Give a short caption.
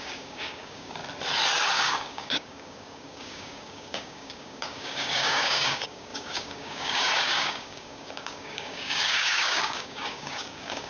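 Rotary cutter rolling through layered fabric along an acrylic ruler on a cutting mat.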